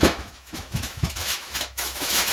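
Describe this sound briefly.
Masking paper and painter's tape being peeled off a wall at the ceiling edge.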